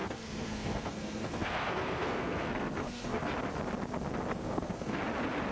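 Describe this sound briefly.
Loud, steady wind rush on the microphone of a camera carried by a flying multirotor drone, with a faint, steady hum from its motors and propellers underneath.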